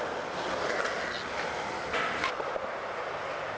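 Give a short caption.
Skateboard wheels rolling on smooth concrete, with several sharp clacks of the board popping and landing.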